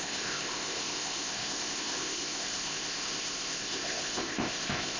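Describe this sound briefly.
Water running steadily from a tap.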